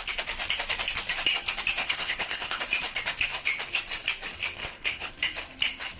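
Ice cubes rattling hard inside a metal cocktail shaker being shaken fast, a steady rhythm of sharp clacks several times a second that thins out and stops near the end.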